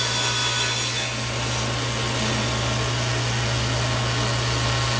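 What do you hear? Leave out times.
Table saw running as a tenon cheek is cut, the workpiece fed past the blade in a tenoning jig, with a steady low motor hum.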